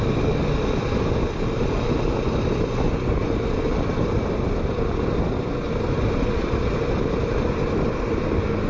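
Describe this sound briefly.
Kawasaki Versys 650 parallel-twin engine running steadily at highway cruising speed, under dense, even wind and road noise.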